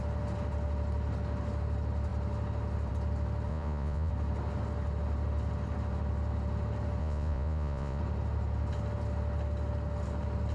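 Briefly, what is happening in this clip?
GMCU-15 diesel locomotive running steadily at speed: a low engine drone with a steady high whine over a constant rushing noise.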